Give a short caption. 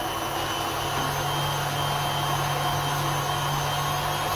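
Electric stand mixer's motor running steadily with a food-mincer attachment fitted, a low even hum.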